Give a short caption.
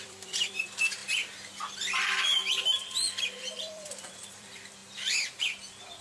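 Aviary budgerigars chirping, with wings flapping as birds fly on and off.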